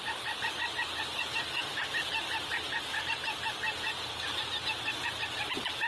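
Young guineafowl peeping over and over in a quick string of short calls, getting louder near the end.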